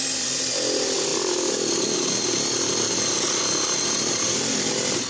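Electric power tool running steadily with a high whine; a lower, heavier tone joins about a second in, as if it takes up load.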